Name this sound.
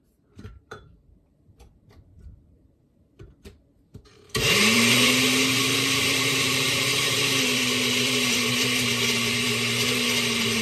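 blender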